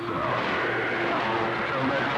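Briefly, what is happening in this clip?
CB radio receiving on channel 6 (27.025 MHz) during skip: a jumble of distant voices talking over one another through static, none of them clear.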